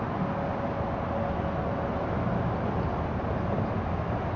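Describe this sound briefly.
Embraer E175 regional jet's twin General Electric CF34 turbofans as the aircraft comes in to land.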